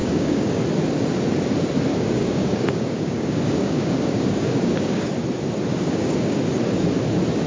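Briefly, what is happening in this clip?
Steady rushing water noise, even throughout, with no single event standing out.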